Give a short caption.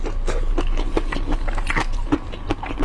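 A person eating close to the microphone: a steady run of crunching bites and wet chewing, with many small sharp clicks and cracks.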